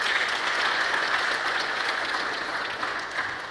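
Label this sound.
applause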